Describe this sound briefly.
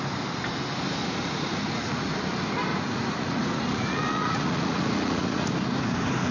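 Town ambience of road traffic and indistinct distant voices.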